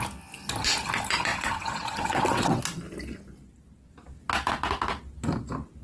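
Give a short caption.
Water running from a toy kitchen sink's faucet, with plastic toy food pieces clicking and clattering as they are handled.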